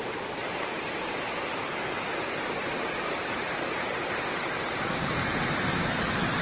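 Wide waterfall pouring over a long rock ledge into a river: a steady rush of falling water, growing a little louder about five seconds in.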